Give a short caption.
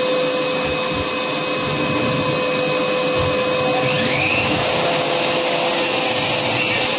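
Vacuum cleaner with a suction hose, its motor just switched on and settling to a steady whine.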